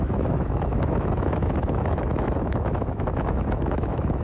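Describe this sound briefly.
Loud wind buffeting the phone's microphone: a steady low rumble full of crackles and pops.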